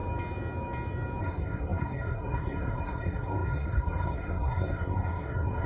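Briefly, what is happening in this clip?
Railroad grade crossing warning bell ringing steadily in a fast, even pulse.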